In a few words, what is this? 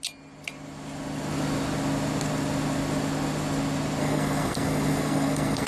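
desoldering pump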